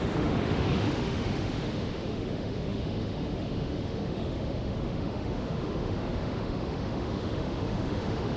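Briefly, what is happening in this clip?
Atlantic Ocean surf breaking on a sandy beach.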